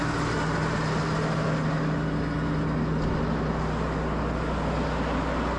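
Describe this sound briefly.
Tractor engine running steadily at raised revs, with an even hiss over it.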